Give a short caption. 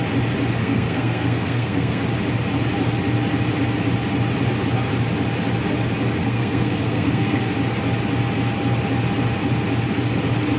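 CC203 diesel-electric locomotive's GE 7FDL-8 V8 diesel engine running steadily at idle, a constant deep drone with a thin steady whine above it.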